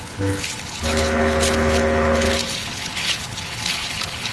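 Soundtrack score: a short low note, then one long held note with a rich, reedy tone for about a second and a half. Then a steady hissing with soft regular puffs, a steam engine puffing away.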